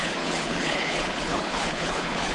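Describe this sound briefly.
A man breathing hard from the exertion of a bodyweight workout, over a steady background hiss.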